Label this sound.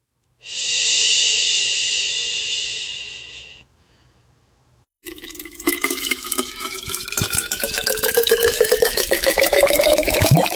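pouring water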